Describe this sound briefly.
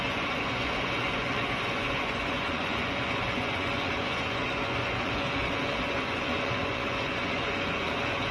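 Metal lathe running steadily while single-point cutting an M45 × 3.0 mm pitch thread on a stud bar.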